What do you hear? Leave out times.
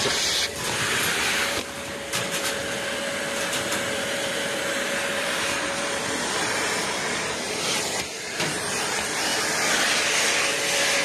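Vacuum cleaner running: a rushing, suction-like noise with a steady motor whine.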